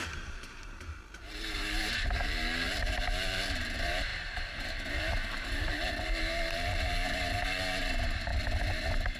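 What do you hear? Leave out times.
Off-road dirt bike engine revving up and down as it is ridden over a bumpy dirt trail, with a steady rushing hiss and scattered knocks from the bike over the ground.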